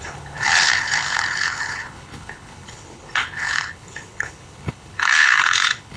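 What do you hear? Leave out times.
Mechanical rasping and clicking from an opened 1980s Celma electric drill being handled: two short bursts of rasping, the later one louder, with a few sharp clicks between them.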